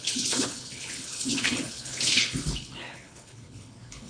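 Water from a kitchen faucet running faintly over hands being rinsed in the sink, splashing unevenly. It stops about three seconds in.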